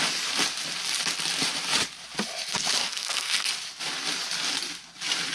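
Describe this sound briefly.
Bubble wrap and plastic packing rustling and crinkling in irregular bursts as it is pulled off a model airplane fuselage.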